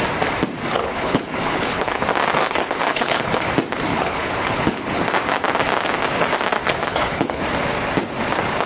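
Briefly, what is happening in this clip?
Aerial fireworks display: a dense, continuous run of bangs from bursting shells.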